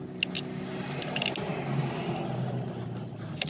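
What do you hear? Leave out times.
Small clicks and rustles of plastic wiring-harness plugs and cables being handled and pushed together, with a few sharper clicks.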